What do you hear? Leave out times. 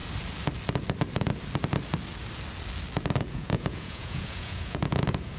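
Fireworks display: aerial shells bursting in rapid succession, with many sharp bangs and crackling between them.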